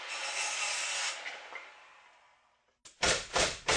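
A power saw cutting through wood, a steady hiss that fades away after about a second and a half. Then three loud hammer blows in quick succession.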